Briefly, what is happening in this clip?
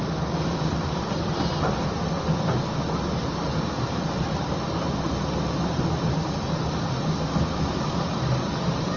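A small 4-4-0 steam train running at speed, heard from just behind the locomotive's tender: a steady noise of the wheels on the rails and the working engine.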